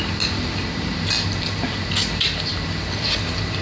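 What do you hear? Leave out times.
Eating by hand at close range: chewing and mouth clicks with scattered sharp clicks and taps of food and dishes.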